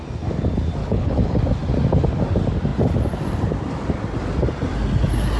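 Street noise picked up by a phone carried while walking: a steady low rumble with many irregular soft thumps and rustles, from footsteps and the phone being handled.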